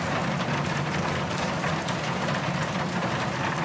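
Steady rain falling on a car, an even hiss with a low steady hum beneath it.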